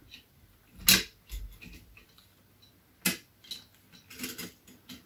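Sauer 303 rifle parts being handled and fitted during reassembly: two sharp clicks, one about a second in and one a little past three seconds, with faint ticks and handling noises between.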